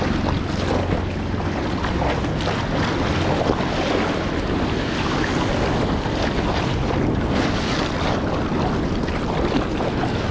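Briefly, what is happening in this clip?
Water splashing and rushing around a surfboard's nose as it is paddled through choppy waves, with wind buffeting the microphone.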